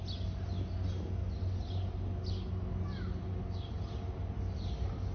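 A bird chirping over and over in short falling chirps, about two a second, over a steady low hum.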